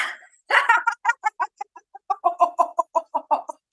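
A woman doing a laughter-yoga laugh on a single exhale: a long open 'Aaa', then a rapid run of staccato laugh pulses, about five a second, moving through the vowels A, O and I.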